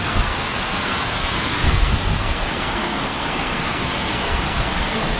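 Steady rushing noise of a large waterfall pouring over rock, with a few low bumps near the middle.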